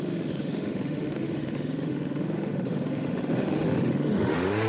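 Two-stroke motocross motorcycle engine running, its pitch shifting with the throttle, then revving quickly up and down near the end.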